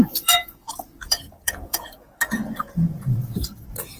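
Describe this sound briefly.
A metal spoon clinking and scraping on a plate while a man eats, with chewing and mouth sounds between the clicks.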